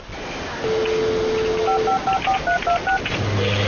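Telephone dial tone, then seven quick touch-tone (DTMF) keypad beeps as a phone number is dialed. A low steady hum starts near the end.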